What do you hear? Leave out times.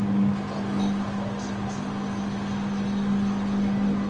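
Samsung AddWash front-loading washing machine running a wash, its drum tumbling laundry through sudsy water.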